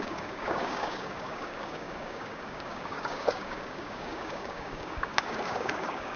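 Shallow rocky stream rushing over stones, with water sloshing around a person's legs as they wade knee-deep through it. A single sharp click about two-thirds of the way in.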